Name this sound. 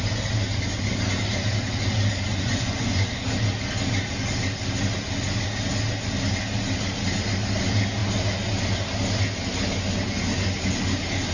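truck engine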